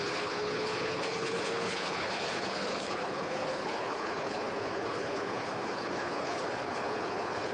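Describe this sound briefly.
Interior running noise of a Scania N230UD double-decker bus, heard from the lower deck.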